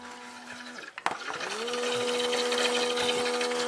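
Small portable smoke machine's electric air pump: its low hum cuts out with a click about a second in, then it spins up to a steady, higher hum under a hiss of air that grows louder as it pumps into the sealed headlight housing.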